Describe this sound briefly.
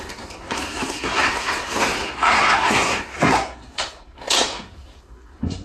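Power cord being pulled out of a canister vacuum cleaner and handled toward the wall socket: irregular rustling and scraping with a few sharp clicks.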